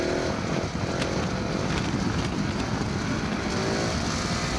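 KTM 690 SMC R's single-cylinder engine revving hard under acceleration during a wheelie, its pitch climbing in the first second and again about four seconds in, over heavy wind rush.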